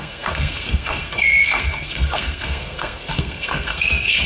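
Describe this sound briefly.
Table tennis rally.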